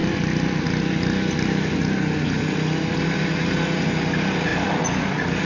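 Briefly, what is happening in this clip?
Small petrol engine of a walk-behind yard machine working a dirt patch in the lawn, running steadily with its pitch repeatedly dipping and recovering as it takes load.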